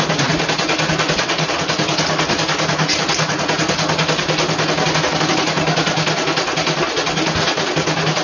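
CNY E900 portable computerised embroidery machine stitching: the needle runs in a fast, even rattle over a steady motor hum, with a sharper click about three seconds in.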